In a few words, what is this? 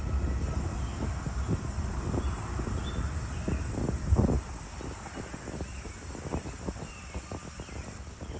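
vehicle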